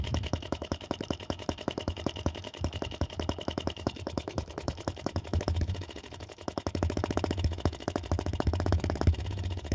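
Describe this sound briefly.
Microcosm M25 sideshaft four-stroke model gas engine running with fast, even firing.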